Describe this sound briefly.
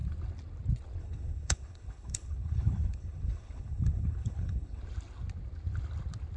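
Wind buffeting the microphone in gusts, with scattered sharp clicks and snaps from a small twig-fed wood fire.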